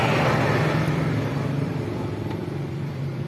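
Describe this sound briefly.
Steady low engine hum.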